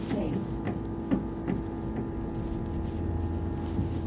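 Steady hum inside a moving double-decker bus, with a few light knocks. A low rumble strengthens about three seconds in.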